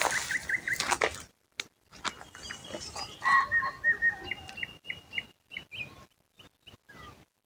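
Small birds singing faintly in roadside trees: quick runs of repeated chirps, with a burst of notes near the start and another around the middle, then scattered single notes with gaps between them.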